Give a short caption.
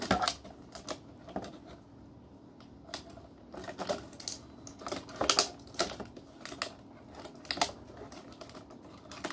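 Hands rummaging in a cardboard box of toy parts and packaging: irregular clicks and taps of small plastic pieces.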